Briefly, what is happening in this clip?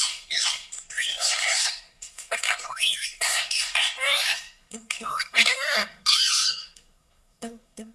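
Indian ringneck parakeet calling and chattering in high-pitched, swooping notes, a run of squawky speech-like sounds of the kind a talking parrot makes when mimicking words.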